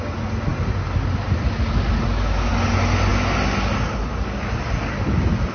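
Heavy engine running close by, a steady low rumble with a hum, with a hiss rising over it for about a second and a half in the middle; the rumble drops away near the end.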